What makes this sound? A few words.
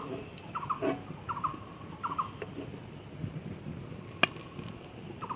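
animal call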